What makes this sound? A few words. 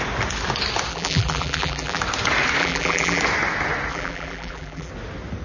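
table tennis ball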